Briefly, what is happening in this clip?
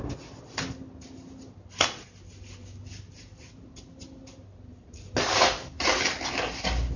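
A hand scoop scraping wet concrete mix out of a plastic mixing tub and tipping it into a steel block mold, heard as scattered scrapes and knocks.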